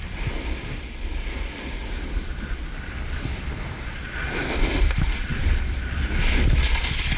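Wind buffeting the camera microphone while a snowboard slides and scrapes over crusty, wind-packed snow, with louder spells of scraping about halfway through and again later, and a few sharp knocks.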